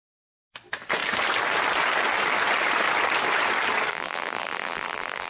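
Crowd applauding: a few first claps about half a second in, then a dense steady applause that eases slightly and stops abruptly at the end.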